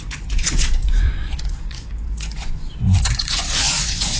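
Clear plastic sleeve around a graphics tablet crinkling as it is handled: a few scattered crackles, then a longer, denser crinkling from about three seconds in.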